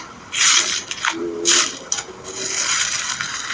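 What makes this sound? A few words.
slime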